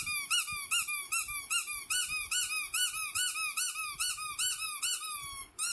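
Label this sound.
squeaky toy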